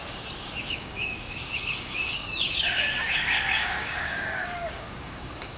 Crowing sounds, Bird calls, Frogs chirping, Early morning
Zoom H2n MS+XY